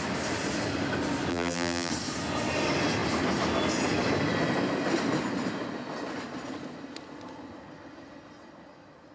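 Double-stack intermodal container train rolling past on steel rails: a loud, steady run of wheel and car noise that fades away after the last car passes, about five and a half seconds in.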